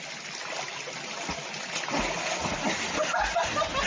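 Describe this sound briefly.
Steady trickle of a mountain stream, with water sloshing and splashing as a man swims and wades in the pool.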